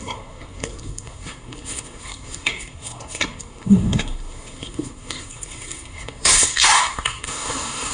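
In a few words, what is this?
soda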